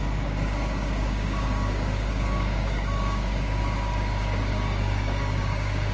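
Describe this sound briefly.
Case IH 7010 Axial-Flow combine's diesel engine running steadily.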